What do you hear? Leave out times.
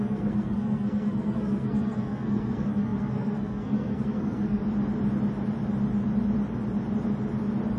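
Steady low machine hum with an even hiss beneath it, unchanging.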